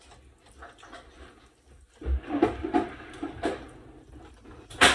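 Wooden spoon stirring seasoned shrimp in a ceramic bowl: a soft thump about two seconds in, then a run of light knocks and scrapes against the bowl, and a sharp clatter near the end.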